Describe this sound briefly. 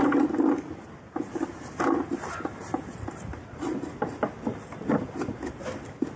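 Cooking-utensil sounds: a knife tap on a wooden chopping board.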